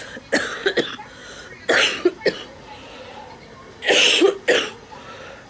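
A woman coughing in three short bouts about two seconds apart, each of two or three sharp coughs.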